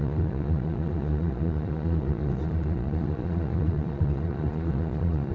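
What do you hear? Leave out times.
Steady low rumble of engine and airflow noise inside an Airbus A321's cabin in flight, heard from a window seat over the wing.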